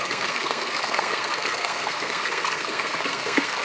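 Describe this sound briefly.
A natural water cascade running and splashing in a steady, unbroken rush. The sound is mostly a bright hiss with little deep rumble.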